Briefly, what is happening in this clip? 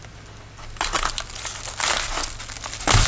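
White plastic mailer crinkling and tearing as it is cut open with a knife.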